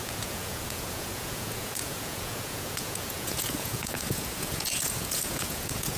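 Campfire crackling, with a few scattered sharp pops at first that come thicker and faster in the second half.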